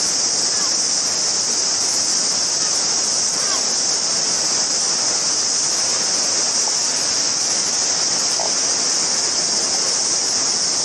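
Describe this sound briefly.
Steady outdoor noise of wind and surf, even throughout with no distinct events, under a strong steady high-pitched hiss.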